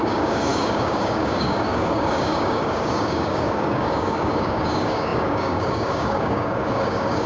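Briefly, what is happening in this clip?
Cabin sound of a Hong Kong MTR M-Train metro car running between stations: a steady loud rumble of wheels on rail and running gear.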